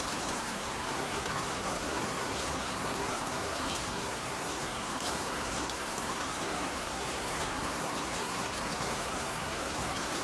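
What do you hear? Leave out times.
Gentle, steady rain, with scattered sharp ticks of single drops landing.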